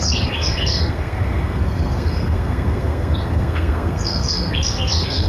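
Small songbird twittering faintly: a quick run of high chirps at the start, a few weak notes around the middle, and another run of chirps about three and a half seconds in, over a low steady background rumble.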